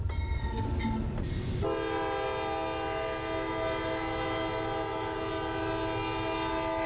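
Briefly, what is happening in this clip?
Diesel freight locomotive's multi-note air horn sounding over the low rumble of the engine and the train on the rails.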